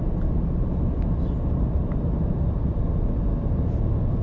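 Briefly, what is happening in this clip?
Steady low rumble of a car's engine and tyres on the road, heard from inside the cabin while driving at town speed.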